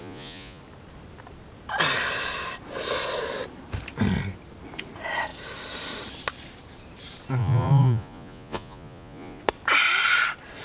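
Noisy eating of a roasted chicken: several short bursts of chewing, tearing and slurping, with a few sharp lip smacks, and one short low vocal sound a little past the middle.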